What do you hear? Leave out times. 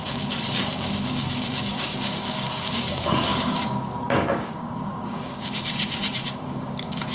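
Badger-and-horsehair shaving brush swirled hard on the face of a tub of shaving soap, a steady scrubbing rub as the brush loads.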